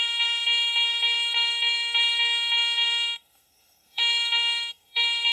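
Garrett ACE 400i metal detector with a Cors Cannon search coil giving its target tone for a 2 Reichsmark silver coin in an air test: a steady beep pulsing about three times a second. It breaks off about three seconds in, then comes back in two shorter stretches as the coin moves in and out of range.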